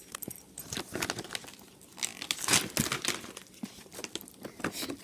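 Plastic treat packaging being crinkled and torn open by hand, in irregular crackles and rustles that are busiest around the middle.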